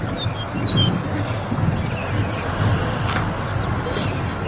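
Outdoor ambience: a few short, high bird chirps over a low, steady background rumble, with a few soft knocks.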